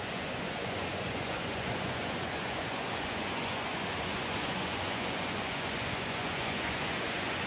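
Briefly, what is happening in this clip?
Swollen River Wharfe rushing steadily over rapids, a loud hiss of white water.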